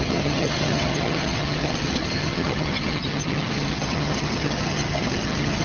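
Vertical milling machine running with its end mill cutting a cast iron flange, a steady machining noise.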